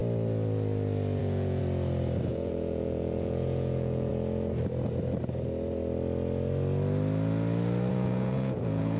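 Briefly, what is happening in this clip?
KTM 990 Super Duke's V-twin engine under hard riding: the pitch climbs under acceleration and falls away again and again, with quick drops and rises at gear changes. Wind rushes over the microphone at the fast moments.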